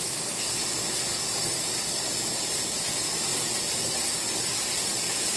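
Bath tap running steadily, water pouring into the tub as it fills.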